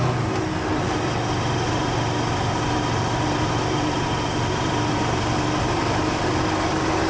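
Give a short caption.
Mash B-Side sidecar motorcycle's engine running steadily at road speed, its pitch easing slightly down and back up a couple of times, with wind and road rush underneath.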